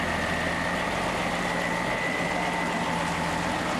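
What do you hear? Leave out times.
M35A2 deuce-and-a-half army truck's multifuel diesel engine running steadily at low revs, with a steady high whine over the engine note.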